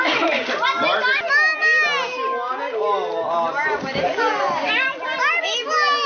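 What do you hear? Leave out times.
Several children talking and exclaiming over one another in high voices.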